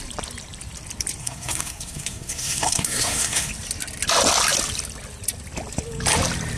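Shallow muddy water trickling and splashing faintly as fish wriggle in it, with small wet clicks throughout. A louder splash about four seconds in as a hand plunges into the mud, and a shorter one near the end.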